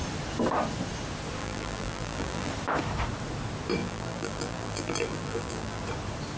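Metal pliers clinking and tapping against a glass beaker while a spark plug is fished out of the cleaning liquid. A handful of separate sharp clinks, the loudest about two and a half seconds in, and a quick run of small taps a little after.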